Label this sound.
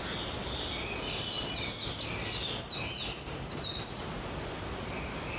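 bird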